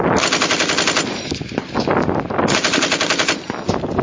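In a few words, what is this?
machine gun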